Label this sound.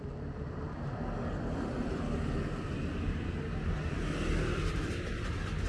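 road traffic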